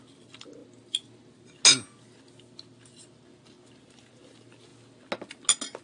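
A metal fork clicking and clinking against a plate several times, the loudest knock about one and a half seconds in and a quick cluster of clicks near the end, with faint chewing between. A low steady hum underneath.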